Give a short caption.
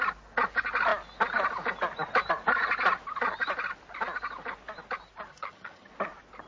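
Fiordland crested penguins calling in a squabble among adult birds.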